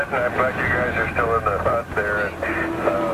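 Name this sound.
voices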